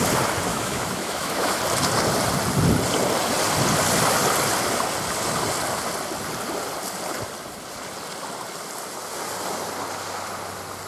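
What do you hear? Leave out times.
Wind buffeting the microphone over small waves washing onto the beach.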